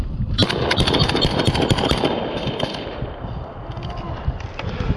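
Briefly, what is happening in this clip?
Small-arms gunfire: scattered single shots and short automatic bursts at irregular intervals.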